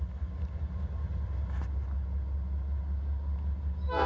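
Low, steady rumble of an approaching CN freight train's diesel locomotives; about four seconds in, the lead locomotive's air horn starts sounding, a loud chord of several notes at once, as it nears the level crossing.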